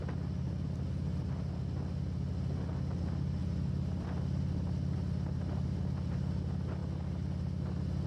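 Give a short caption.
Harley-Davidson Road King V-twin engine and exhaust running steadily at cruising speed, heard from on the bike over wind noise.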